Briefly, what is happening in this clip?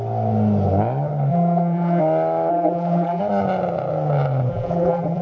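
Rally car engine revving hard, its pitch climbing and dropping again and again as it works through the gears.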